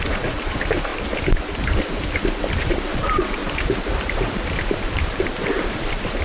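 Lions lapping water at a waterhole: a steady run of overlapping wet laps and small splashes. Two sharp clicks cut in, one early and one near the end.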